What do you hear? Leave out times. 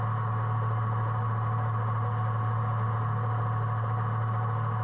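Tractor engine running at a steady speed, with the Oliver 356 sickle-bar mower cutting roadside grass on its newly made wooden pitman arm.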